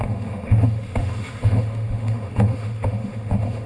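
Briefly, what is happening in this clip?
Rumbling and rattling of a bicycle being wheeled along wet pavement, picked up through a handlebar-mounted camera, with many small clicks and knocks.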